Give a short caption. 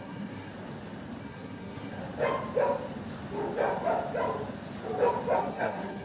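Dogs barking in a shelter kennel block.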